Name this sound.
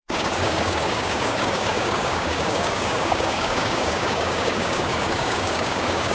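river water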